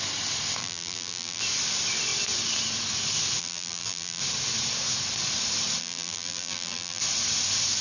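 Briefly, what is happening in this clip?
Vintage Standard Fireworks Silver Spray fountain burning with a steady hiss as it throws out sparks.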